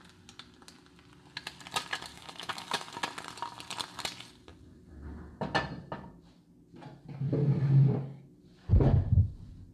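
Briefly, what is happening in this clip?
Kitchen cooking clatter: a frying pan and utensils clinking and knocking on a gas stove while an egg is cooked, with many short sharp clicks.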